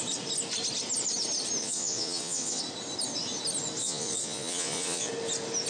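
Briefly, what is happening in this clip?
Several small birds chirping and singing in quick, overlapping high-pitched phrases, over a steady background hiss.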